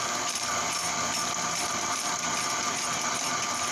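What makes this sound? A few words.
drain cleaning machine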